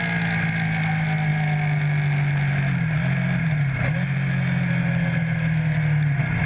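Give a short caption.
Off-road buggy engine running hard on the move, its revs dipping and climbing again several times, over a steady rush of wind and tyre noise.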